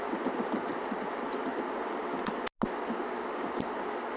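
Steady low background hiss with four sharp clicks in the second half. The loudest click comes just after a brief moment where the sound drops out entirely.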